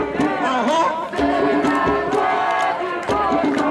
Boulevard du Midi, Bruxelles, Belgique - Sans Papiers 1er Mai 2021
A lot of collectives for rights for sans papiers protest against the violence of Belgian migration policies, joining the Transnational Migrants’ Struggle "to make this May 1st a day for the freedom, the power and dignity of migrants. A day of strike against the institutional racism that supports exploitation and reproduces patriarchal violence."